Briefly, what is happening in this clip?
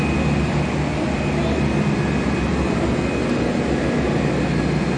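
Steady drone of industrial machinery in a tequila distillery hall: an even roar with a low hum and a faint high whine, unchanging throughout.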